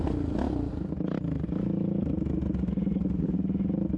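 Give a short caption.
Yamaha Raptor 700R quad's single-cylinder four-stroke engine running under throttle on a bumpy dirt trail, with the chassis rattling over the ground.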